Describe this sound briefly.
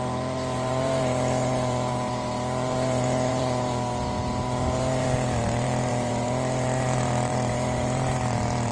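Backpack brush cutter's two-stroke engine running at high speed while cutting weeds.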